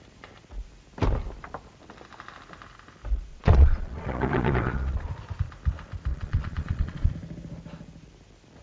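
Heavy thuds and bangs, the loudest about three and a half seconds in, then a rapid run of clattering knocks that dies away near the end.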